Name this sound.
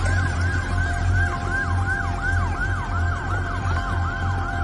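siren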